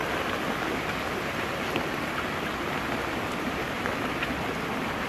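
Steady tropical-storm rain falling on a flooded street, with a few faint ticks of drops.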